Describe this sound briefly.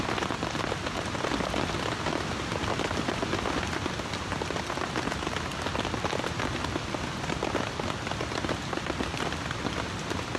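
Rain pattering steadily, mixed with the crackle of wood kindling burning in a Solo Stove Campfire wood stove.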